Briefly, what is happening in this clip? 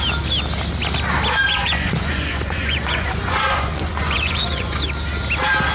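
Ducklings peeping continuously in short, high, falling chirps.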